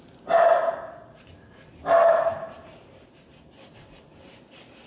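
A dog barking twice, about a second and a half apart.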